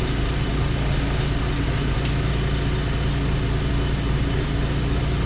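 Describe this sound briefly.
Diesel engine of a backhoe idling steadily, a constant low hum.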